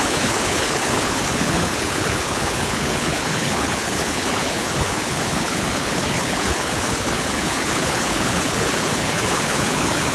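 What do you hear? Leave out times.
Steady rushing of a mountain stream running fast over rocks.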